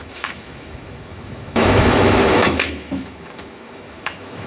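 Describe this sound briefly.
Snooker balls clicking.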